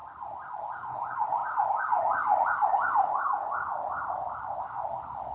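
Emergency vehicle siren in a fast up-and-down yelp, about three sweeps a second, swelling and then slowly fading as it passes.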